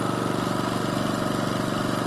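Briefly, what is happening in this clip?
A small engine running steadily at a constant speed.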